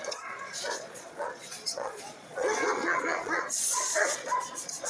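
Dogs barking and yelping.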